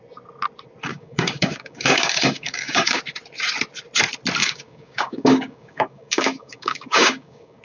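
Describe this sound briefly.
A hockey card box being unwrapped and handled.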